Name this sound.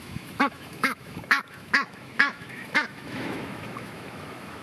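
duck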